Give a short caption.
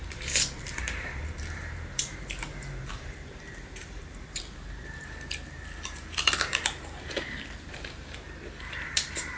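Close-up chewing and wet mouth sounds of a man eating rice and chicken curry by hand, with many short sharp smacks and clicks at an uneven pace.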